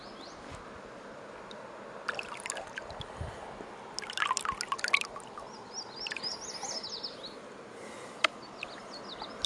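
Water sloshing and trickling in a plastic gold pan of river sand as it is worked in a shallow river, with a few short bursts of splashing.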